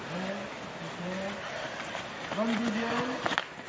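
People calling out and talking in short, drawn-out phrases, with a sharp tap near the end.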